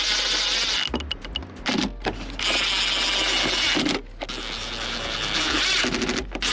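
Cordless drill-driver with a Torx bit, set to its lowest clutch setting, running in several bursts as it drives the grille screws home. Near the end comes a quick row of clicks, the clutch slipping as a screw reaches the set torque.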